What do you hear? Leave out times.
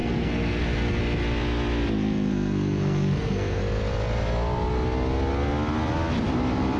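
Sport motorcycle engine heard from the rider's seat at track speed.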